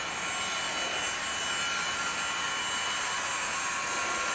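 Sound decoders in HO scale model diesel locomotives playing an EMD SD40-2 diesel engine sound with turbocharger whine, running steadily as the train works up a grade. The sound comes through small speakers, hissy with thin high whines and no deep bass.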